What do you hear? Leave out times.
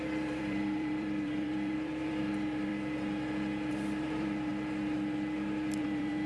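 Case IH Maxxum 140 tractor engine running steadily under load, pulling a drag harrow, heard from inside the cab as a constant drone with a strong steady hum.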